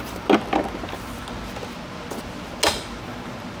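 Folding steering column of a WHILL Ri mobility scooter being lowered: a short click about half a second in, then a sharper, louder click near three seconds as the column latches in its folded-down position.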